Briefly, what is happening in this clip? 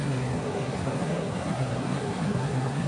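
Steady low drone of a pellet fire burning in a SilverFire Scout stove under a sheet-metal box oven, with a few sharp metallic clicks.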